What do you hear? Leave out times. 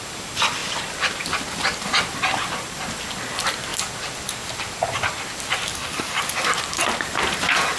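Two dogs, a Labrador retriever and a Rhodesian Ridgeback mix, snuffling and moving about in snow.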